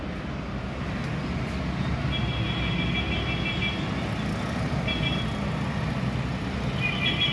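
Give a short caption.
Road traffic.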